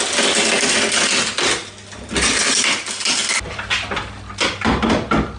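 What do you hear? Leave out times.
Rotten wooden floor of an old boat being torn up by hand: irregular cracking, splintering and scraping of broken wood.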